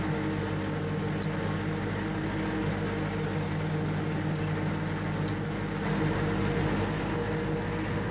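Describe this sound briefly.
Bobcat CT230 compact tractor's diesel engine running steadily under load, driving a 60-inch King Kutter rotary mower through the PTO as it cuts grass.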